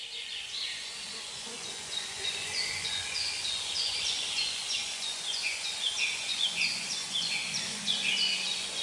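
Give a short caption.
Woodland birds singing, fading in from silence: many short, quick downward-sliding chirps repeating over a soft steady background rush.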